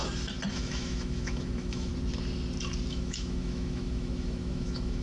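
Eating sounds from fried chicken: chewing, and the meat being pulled apart by hand. Short scattered clicks come mostly in the first second and again about three seconds in, over a steady low hum.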